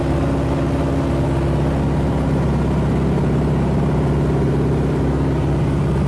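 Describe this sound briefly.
Cabin noise of a de Havilland Beaver floatplane in flight: the piston radial engine and propeller drone loudly and steadily.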